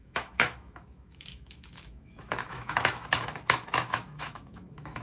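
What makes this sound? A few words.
rooster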